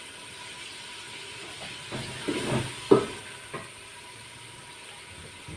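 Onions frying in ghee in a metal pot, a steady sizzle, with a few knocks of the ladle against the pot between about one and a half and three and a half seconds in.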